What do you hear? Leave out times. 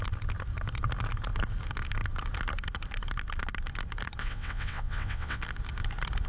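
Outrigger boat's engine running steadily under rain.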